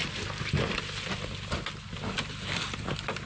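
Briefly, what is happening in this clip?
Snow shovelling: a shovel scraping and crunching into packed snow in irregular strokes, over a steady low hum.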